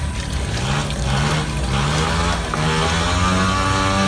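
Small motorboat engine running on the water, its pitch rising and then holding steady in the second half.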